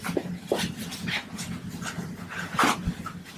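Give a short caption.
Scattered short rustles and scrapes of nylon straps and the vinyl cover of a vacuum splint as the loose strapping is tucked in.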